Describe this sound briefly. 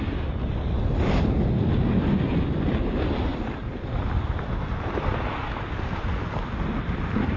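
Wind buffeting the microphone of a camera moving at speed down a snow slope, a steady low rumble mixed with the hiss of snowboards sliding over snow.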